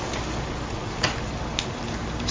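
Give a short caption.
About half a dozen faint, irregular clicks and taps from a small plastic slime container being turned over and handled.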